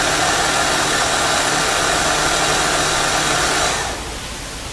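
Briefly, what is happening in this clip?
Hand blender's motor on a chopper-bowl attachment running steadily, heard only faintly, blending milk and banana into a smoothie.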